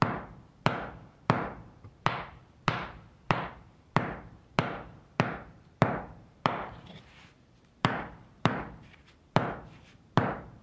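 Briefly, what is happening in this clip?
Steel-headed hammer striking end-grain blocks of hand-split shortleaf pine in a wooden brick floor.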